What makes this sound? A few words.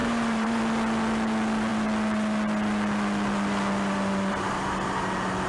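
car engine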